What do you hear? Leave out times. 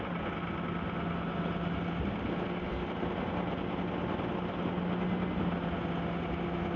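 River ferry's engine running steadily while under way, a constant low hum with no change in speed.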